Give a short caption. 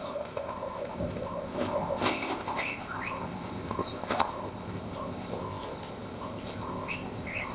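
Small birds chirping and calling.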